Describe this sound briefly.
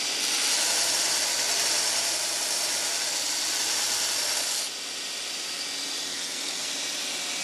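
Homemade 2x72 belt grinder running with steel pressed against its abrasive belt: a steady hissing grind over the hum of the motor and belt.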